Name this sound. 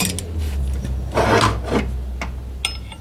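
spray nozzle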